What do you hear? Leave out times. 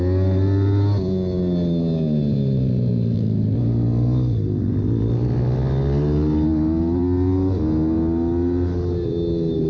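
Pit bike engine heard from onboard, revving up and down through a lap. The revs climb in long pulls and fall sharply off the throttle several times, as the bike accelerates out of corners and slows into them.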